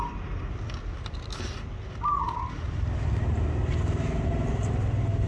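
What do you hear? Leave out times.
Steel scissors cutting a paper template.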